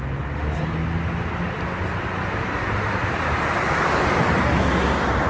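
A vehicle passing, its noise swelling to a peak about four to five seconds in and then fading, over a steady low hum.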